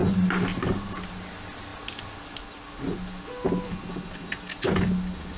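Clicks, clinks and knocks of a MilSig M5 paintball marker's receiver parts and small metal screws being handled and taken apart on a workbench, with a cluster of clicks at the start and one sharp, louder knock about five seconds in.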